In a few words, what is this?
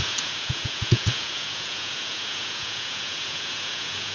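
keyboard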